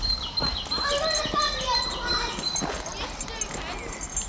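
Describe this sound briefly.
Footsteps on a dirt woodland path.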